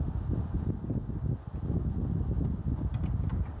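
Low, uneven wind noise buffeting the microphone, rising and falling in strength, with no clear tone in it.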